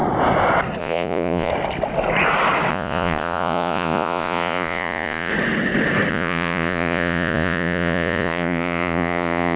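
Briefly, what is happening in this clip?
Ocean surf and whitewater washing and splashing around a surfer's camera, with wind buffeting the microphone.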